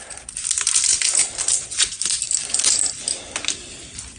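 Old electrical tape being cut and pulled off a taped-up motorcycle wiring harness: crinkling and tearing with scattered small clicks, and one sharper click a little before three seconds in.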